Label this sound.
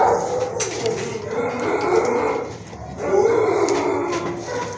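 dog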